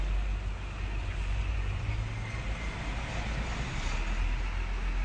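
Steady low rumble of road traffic and vehicle engines, with no siren sounding.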